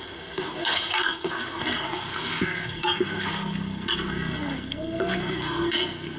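Wet raw mutton pieces squeezed by hand and dropped into a pot of marinated meat, with a metal ladle stirring: squelching, mixing noise broken by sharp clinks against the steel pot and bowl, the loudest a little over half a second in and again about two and a half seconds in.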